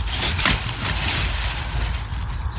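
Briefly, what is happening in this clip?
A wooden-handled digging tool chopping into soil and roots with sharp, short blows.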